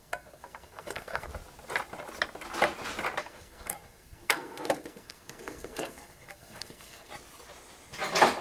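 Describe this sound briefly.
A screwdriver backing small screws out of a metal mixer case: irregular metal clicks, scrapes and rattles of screws and tools on the workbench.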